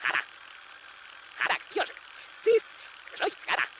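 About six short, sharp vocal bursts, unevenly spaced and each cut off abruptly, over a low background hiss.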